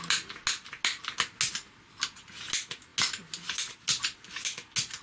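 Hand desoldering pump (solder sucker) worked over and over, its spring plunger pushed down and let go: a run of sharp clicks and snaps, about three a second. It is being cleared of old solder residue.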